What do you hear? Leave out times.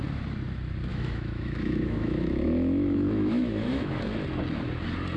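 Dirt bike engine running on a trail ride, its pitch rising and falling repeatedly as the throttle is opened and eased off.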